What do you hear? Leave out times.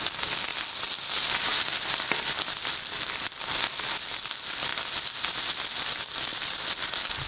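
Beef striploin steak searing over high heat in a cast-iron pan: steady sizzling with dense crackling.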